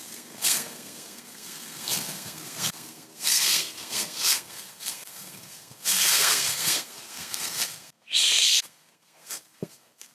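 Dry fallen leaves rustling and crackling in irregular bursts as handfuls are dropped and pressed onto a person lying in a leaf pile, with the loudest bursts about six and eight seconds in.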